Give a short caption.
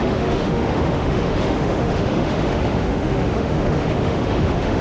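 Steady wind noise buffeting the camera microphone: a constant, loud rush without a break.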